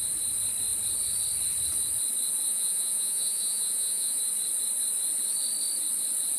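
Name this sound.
cricket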